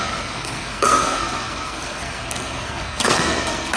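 Pickleball paddles striking a hollow plastic pickleball in a rally: three sharp pops, about a second in, then twice close together near the end. Each pop carries a brief ring and echoes in the large indoor court hall.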